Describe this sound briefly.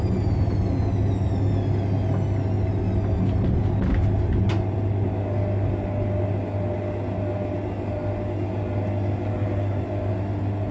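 Hotpoint Aquarius 1200 Plus washing machine in a heavy suds lock, its drum full of foam.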